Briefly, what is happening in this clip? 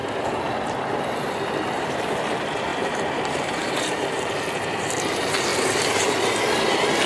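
A shallow, rocky stream rushing.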